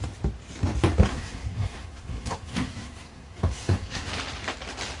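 Cardboard shipping box being opened by hand: scattered light knocks, scrapes and rustles as the lid and flaps are pulled back.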